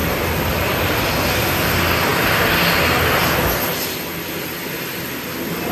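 Aircraft engine noise at an airport apron: a broad rushing that swells to its loudest about three seconds in, then drops away sharply about four seconds in.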